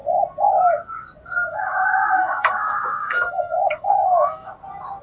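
Spotted dove cooing: short runs of low coo notes, with a busier stretch of calling in the middle. Faint chirps of small birds are heard behind it.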